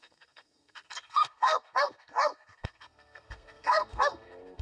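Treeing cur barking treed up a tree at a squirrel: a run of four quick barks, then a pause and two more barks near the end.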